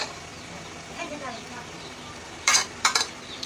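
A spoon stirring and scraping in a pot of Malabar-spinach and lentil dal, in short strokes: two early on and a louder quick run of three about two and a half seconds in, over a steady low hiss of the cooking.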